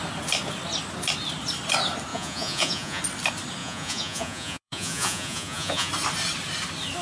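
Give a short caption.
Kitchen knife cutting pineapple on a wooden chopping board.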